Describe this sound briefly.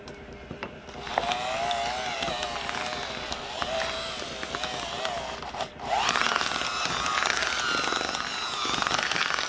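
Electric hand mixer beating thick mashed potato.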